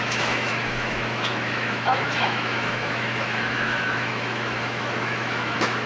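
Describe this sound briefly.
Feet of a child jumping on and off a low padded exercise step.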